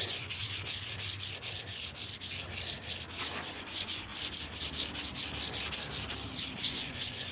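400-grit waterproof sandpaper rubbed by hand over a wet painted car hood: wet sanding in quick, even back-and-forth strokes, several a second, a rhythmic scratchy hiss.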